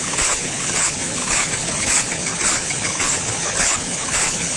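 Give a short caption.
Automatic band saw blade sharpening machine running.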